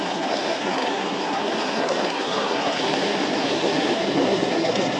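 A surfcasting spinning reel being cranked steadily, winding in line with a small hooked fish on. It makes a continuous mechanical whir that holds level throughout.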